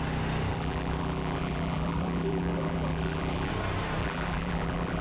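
A vehicle engine idling steadily: a low, even hum with no revving.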